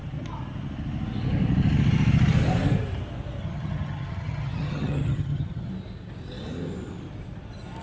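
Motorcycle engines riding past at low speed, one after another. A deep rumble swells loudest as a bike passes close about two seconds in, and a shorter burst of throttle comes about five seconds in.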